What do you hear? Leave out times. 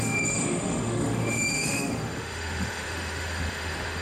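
Electric multiple unit train running slowly through the station, with a heavy rumble, a pulsing low hum and short high-pitched wheel squeals.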